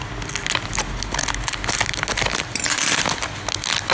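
Scissors cutting through a thin plastic bag, the plastic crinkling and rustling in a string of sharp clicks, busiest about three seconds in.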